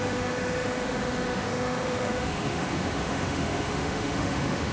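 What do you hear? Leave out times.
Horizontal baling machinery running.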